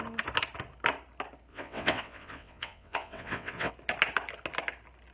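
Clear plastic packaging crinkling and crackling in quick irregular clicks as it is handled and pulled at where it is taped together.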